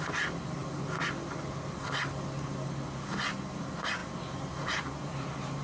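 Kitchen knife slicing cherry tomatoes on a plastic cutting board: about six faint, separate taps of the blade meeting the board, roughly one a second.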